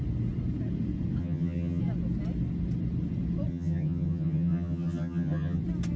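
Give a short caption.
Jet airliner cabin noise during landing.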